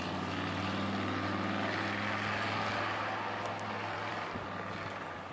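A motor vehicle passing: a steady low engine drone with road hiss comes in, holds, and fades about four and a half seconds in.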